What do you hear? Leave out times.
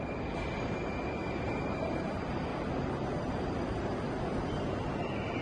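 Moscow metro train pulling into the station along the platform, a loud steady rumble of wheels and motors echoing in the hall.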